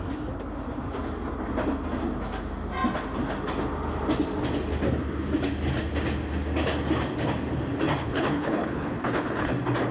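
Moving passenger train heard from inside the carriage: a steady low rumble with the wheels clacking over the rail joints. The clacking grows louder and more frequent from about two and a half seconds in, around the open carriage door.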